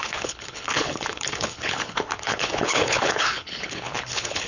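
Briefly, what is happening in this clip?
Plastic bag and paper packaging crinkling and rustling in irregular bursts as gloved hands handle them.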